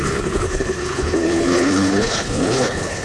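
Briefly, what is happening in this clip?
Yamaha 250 two-stroke motocross bike's engine being ridden hard, its revs climbing and dropping again and again.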